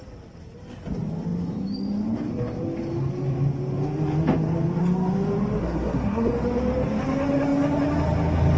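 Electric auto-rickshaw's 48 V 800 W BLDC motor and shaft drive pulling away. A whine rises steadily in pitch as it gathers speed, over a low road rumble, with one sharp click near the middle.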